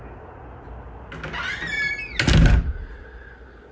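A door squeaking briefly as it swings, then shutting with a loud thud about two and a half seconds in.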